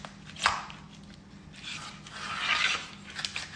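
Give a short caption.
A chef's knife cracking and crunching through a live lobster's shell on a cutting board, with repeated knocks and clicks of the blade and shell against the board.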